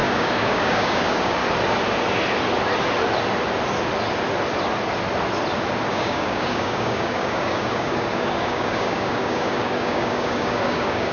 Balcony, Room, Holiday Inn Imperiale, Via Paolo e Francesca, Rimini RN, Italy - Morning sounds of Via Pabolo e Francesca
Helicopter buzzing the beach, lots of mopeds and people sounds.